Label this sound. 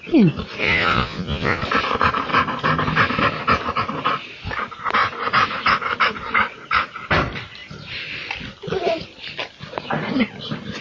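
dog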